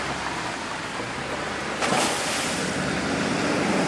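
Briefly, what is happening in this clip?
Hummer H1 driving off road.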